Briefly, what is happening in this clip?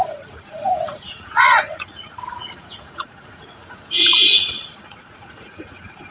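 Birds calling: a few short low notes.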